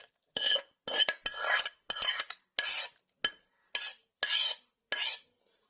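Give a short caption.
A metal spoon scraping fried onion and tomato out of a kadhai into a steel mixer-grinder jar.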